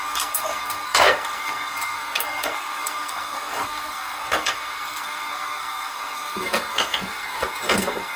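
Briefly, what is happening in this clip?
Wire-feed (MIG) welder laying a tack weld on steel.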